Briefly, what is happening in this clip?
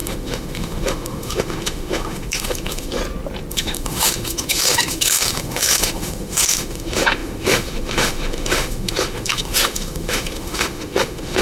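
Chewing a mouthful of crunchy pig ear and raw cabbage: sharp, crisp crunches.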